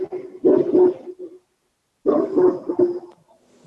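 A dog barking three times: once at the start, again about a second in, and once more around two and a half seconds in.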